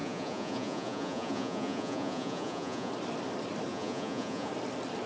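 Steady rushing and splashing of water running into a live-seafood tank holding king crabs.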